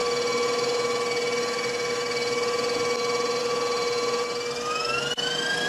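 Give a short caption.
Bowl-lift stand mixer's motor whining steadily as its wire whisk beats a red-tinted meringue of egg white and sugar.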